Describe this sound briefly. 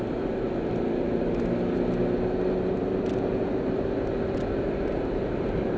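Car engine and road noise heard inside the car's cabin as the car speeds up a freeway on-ramp. The engine note climbs slowly and the sound grows gradually louder.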